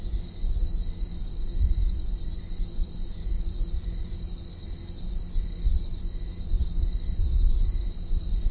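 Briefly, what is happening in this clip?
Crickets chirping in a steady, pulsing chorus.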